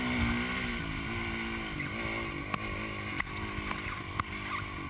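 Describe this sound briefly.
Honda CRF450X single-cylinder four-stroke dirt bike engine running under load, its revs rising and falling as the throttle opens and closes.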